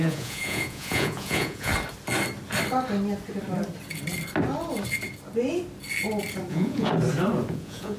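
Metal corkscrew clicking, scraping and clinking against the neck of a glass wine bottle as it is worked into an old, dried-out cork that will not come out. There are many small sharp clicks, some with a short metallic ring.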